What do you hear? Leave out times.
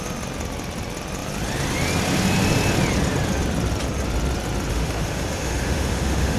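Small electric motors of a radio-controlled toy excavator whining as it works its boom, arm and turntable, the pitch rising and falling in several spells.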